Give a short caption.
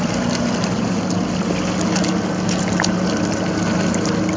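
A motorboat's engine drones steadily across the water, with small waves splashing lightly at the shore close by.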